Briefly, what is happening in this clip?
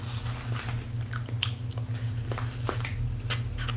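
A person chewing a mouthful of food close to the microphone, with scattered wet clicks and smacks.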